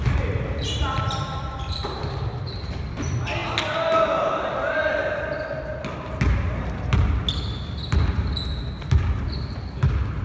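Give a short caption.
Basketball game on a hardwood gym floor: the ball bouncing and thudding again and again, short high sneaker squeaks, and players calling out to each other, all echoing in a large gym.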